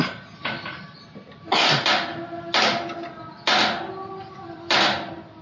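Scissor jack being cranked by hand under a home-built buggy's front axle: a sharp metallic clank about once a second, each ringing briefly, five in all.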